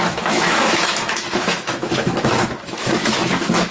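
Cardboard and packing material rustling and scraping as a gift box is pulled out of a cardboard shipping carton, a dense crinkly rustle that fades out near the end.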